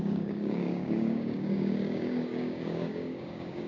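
A vehicle engine running close by, its pitch wavering slightly.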